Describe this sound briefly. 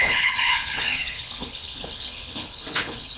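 Farm ambience.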